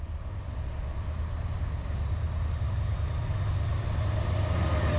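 Two GE Dash 9 diesel locomotives approaching under full throttle ("hammer down"): a deep, steady engine rumble that grows louder as the train nears, with faint high tones joining near the end.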